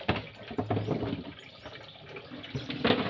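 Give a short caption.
Live eels squirming in a basin of shallow water.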